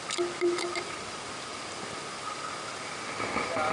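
Handling noises in the boat: a quick cluster of sharp clicks and knocks about half a second in, over a faint steady background drone.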